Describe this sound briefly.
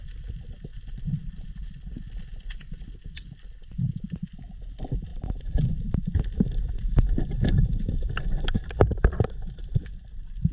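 Underwater ambience picked up by a camera in its housing: a low rumble of moving water with many sharp, scattered clicks and crackles.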